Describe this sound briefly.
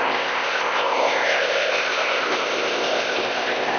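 Lockheed Martin F-35A Lightning II's Pratt & Whitney F135 turbofan running in afterburner as the jet climbs away after take-off: a loud, steady jet noise.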